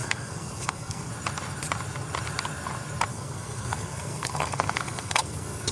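Handling noise from a handheld camera being carried: irregular light clicks and rustles, one louder rustle about four and a half seconds in, over a steady low hum.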